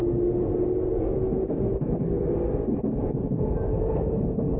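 Tokyu 9000 series electric train heard from on board, with its early Hitachi GTO-VVVF traction motors. The motor whine fades out about a second in, and the train then runs on with a steady rumble of wheels on the rails.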